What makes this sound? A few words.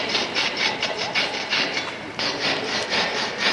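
rasping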